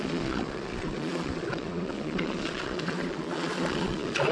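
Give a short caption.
Water sloshing and splashing as a large framed sieve net is dragged through shallow water and reeds and lifted out.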